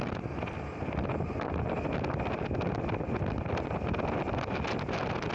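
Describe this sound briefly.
Heavy wind buffeting the microphone on a moving motorcycle, with the motorcycle's running and road noise underneath.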